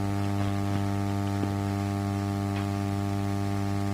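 Steady electrical mains hum with a stack of evenly spaced overtones, and a few faint clicks over it.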